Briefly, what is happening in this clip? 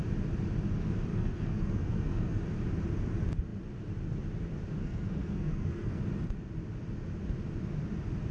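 Steady cabin noise of a Boeing 787-9 airliner in flight on descent: a low rumble of airflow and engines heard from a window seat.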